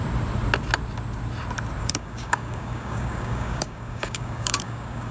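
Scattered light clicks and taps from hands working the tight orange plastic oil fill cap on a Craftsman 4-cycle string trimmer, over a steady low hum.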